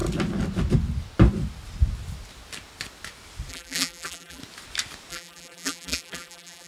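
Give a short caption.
Tarot cards being handled.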